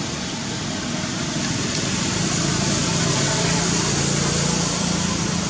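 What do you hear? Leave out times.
A motor vehicle's engine drones steadily in the background.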